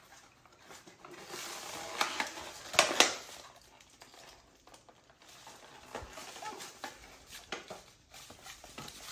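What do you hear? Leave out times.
Cardboard and plastic toy packaging being pulled and torn open by hand, making irregular scraping, tearing and crinkling noises.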